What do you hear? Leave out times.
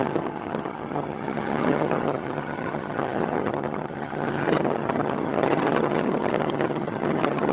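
Wind rushing over the microphone at speed, over the steady drone of a Honda Super Cub 110's single-cylinder engine held at full throttle.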